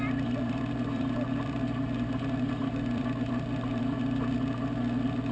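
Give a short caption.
Steady low mechanical hum of a saltwater aquarium's pumps, heard through the water by a camera submerged in the tank.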